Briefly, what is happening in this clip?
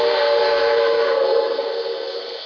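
The RailSounds steam whistle of a Lionel O-gauge NYC Commodore Vanderbilt model, a recorded chime whistle played through the locomotive's speaker.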